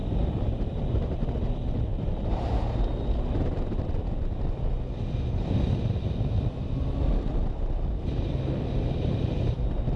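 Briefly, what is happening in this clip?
Yamaha MT-09's three-cylinder engine heard on board while riding, its pitch rising and falling a few times with the throttle, under a constant rush of wind noise on the microphone.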